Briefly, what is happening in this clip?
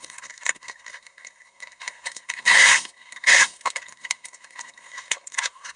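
Workshop power tool run in a few short bursts.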